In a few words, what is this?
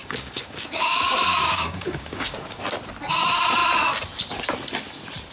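lamb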